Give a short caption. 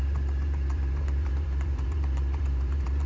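Steady low drone of a vehicle engine running slowly at a walking pace, with faint quick clicks of a gaited horse's shod hooves on pavement under it.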